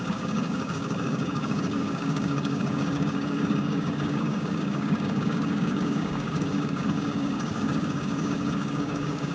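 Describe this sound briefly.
Miniature railway shunter locomotive's engine running as it travels along the track.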